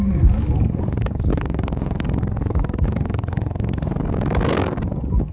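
A ported 10-inch subwoofer playing deep bass, picked up by a phone microphone held right at the moving cone: a dense crackling rumble with many clicks, and a rush of hiss about four and a half seconds in.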